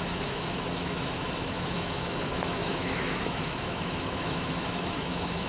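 Insects chirping in a steady, high-pitched chorus, with a single sharp click about two and a half seconds in.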